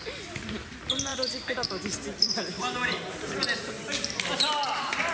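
A basketball bouncing on a wooden gym floor, over the voices and chatter of players on the court.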